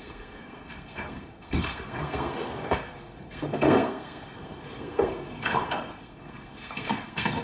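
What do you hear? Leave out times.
A kitchen drawer being opened and shut and dishes being handled: a string of separate knocks and clatters.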